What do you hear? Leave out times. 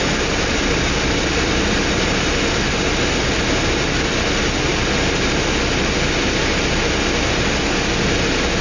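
Steady roar of a jet airliner's engines mixed with heavy construction machinery, at an even level with no rise or fall.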